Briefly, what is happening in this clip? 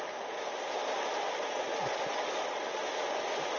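Rushing whitewater of a steep, continuous Class IV–V creek, heard from a kayak in the rapids through a helmet camera and sped up to double speed, with short knocks now and then.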